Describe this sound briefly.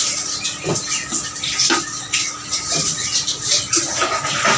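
Hopia pastries sizzling as they pan-fry.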